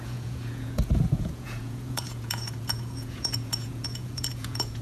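Light clinks and taps of a small dish and utensil against an Instant Pot's inner pot as minced garlic is scraped in over diced radish, scattered over several seconds, with one soft thump about half a second in.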